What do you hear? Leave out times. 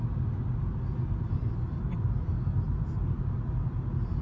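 Steady road and engine rumble heard inside a car cruising on a motorway.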